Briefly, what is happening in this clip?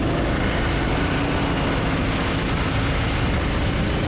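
390cc four-stroke kart engine running hard, heard from on board the kart.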